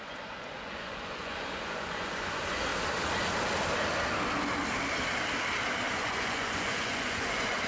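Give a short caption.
Amtrak electric passenger train passing through the station at speed.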